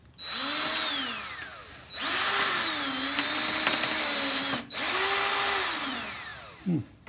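Cordless drill boring into a rusted screw head at the pivot bar of a window sash, run in three bursts, its motor pitch sagging and recovering under load, then winding down. The drill is cutting out a corroded screw that could not be turned with a screwdriver.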